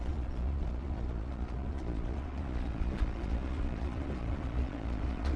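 Steady low rumble of a bus-based motorhome driving along a town street, with engine and road noise heard from inside the cab.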